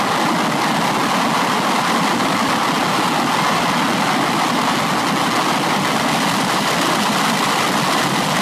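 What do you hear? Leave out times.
Two home-built gas-turbine jet engines on a Mini running steadily with the car standing still: a loud, even rush with a faint high whine.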